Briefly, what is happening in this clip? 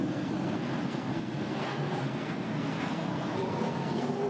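A field of sprint car V8 engines racing around a dirt oval, a loud continuous drone whose pitch rises and falls as cars pass and change speed.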